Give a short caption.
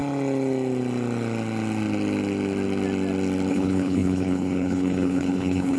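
A portable fire pump engine runs.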